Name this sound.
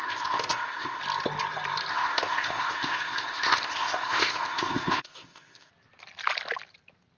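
water splashing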